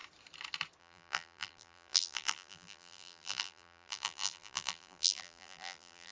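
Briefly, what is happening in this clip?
Irregular small clicks and taps from a small screwdriver backing screws out of a laptop's bottom cover, with the tiny screws and tool being handled and set down.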